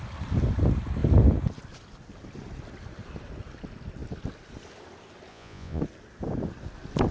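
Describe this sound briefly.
Wind buffeting the microphone of a chest-mounted camera on a beach.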